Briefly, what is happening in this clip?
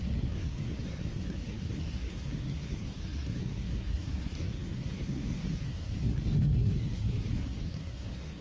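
Thunder.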